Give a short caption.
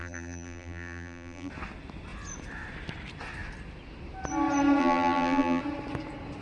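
Crows cawing on and off, with small birds chirping high.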